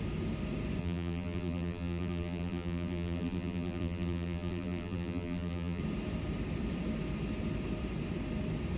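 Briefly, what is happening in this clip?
Steady cabin noise of an Embraer 195-E2 airliner in flight, heard from a window seat: a constant low rush of jet engine and airflow noise with a thin steady tone running through it.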